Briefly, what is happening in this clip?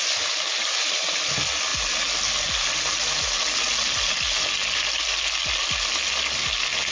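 Marinated chicken pieces searing in hot olive oil in a pot.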